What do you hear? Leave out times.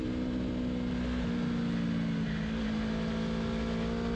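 Aprilia Tuono V4 1100 Factory's 65-degree V4 engine at full track pace, heard from on board.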